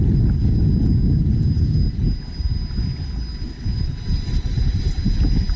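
Wind buffeting the microphone in a low, uneven rumble, with faint steady high-pitched tones running under it.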